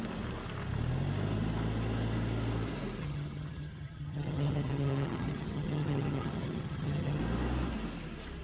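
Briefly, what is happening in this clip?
LPG-powered Jungheinrich forklift engine running and revving up and down several times as the truck drives and manoeuvres with a loaded pallet.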